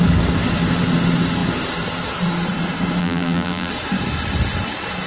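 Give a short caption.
Bosch CSB 650 electric drill running steadily as a metal drill bit bores into a steel screw to drill it out.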